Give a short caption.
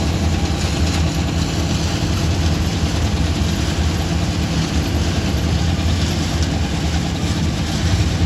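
Kartar 400 Crop Cruiser combine harvester working a crop, its diesel engine and threshing machinery running in a loud, steady drone.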